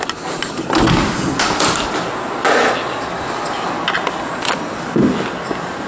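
Interior panel door with a round knob being opened: a few quick latch clicks, then a series of knocks and thumps as the door is handled and swung open, the loudest about a second and about two and a half seconds in.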